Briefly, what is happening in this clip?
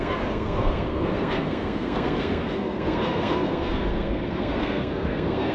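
Airliner jet engines: first a departing Airbus narrowbody climbing out, a steady rumble with a slowly falling whine.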